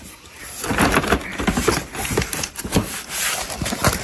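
Hands working at a cardboard box: irregular scraping, rubbing and knocks of cardboard, quieter for the first second and busier after.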